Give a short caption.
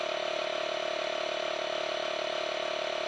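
DeWalt 20V cordless tire inflator's compressor running with a steady hum as it pumps a tire up to a preset 14 psi.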